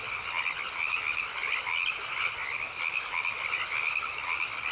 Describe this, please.
Soundscapes > Nature
Frog Creek Ambience
Ambient sound of a creek at night in Ojai, CA. Frogs in foreground, crickets in background. Recorded with a shotgun mic + stereo field recorder to create a wide image.
night, ambient